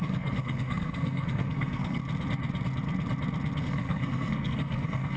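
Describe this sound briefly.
Jet ski engine running steadily with water rushing and splashing along the hull, picked up by a camera mounted low on the craft.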